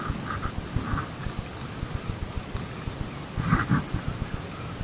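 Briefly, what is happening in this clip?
Close handling noise from rod and spinning reel.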